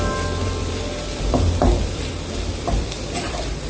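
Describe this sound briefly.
Water spinach (kolmi shak) sizzling as it is stir-fried in a kadai, with a wooden spatula scraping through the greens and knocking against the pan now and then.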